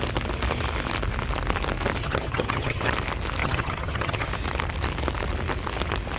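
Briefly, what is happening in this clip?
Rain falling steadily.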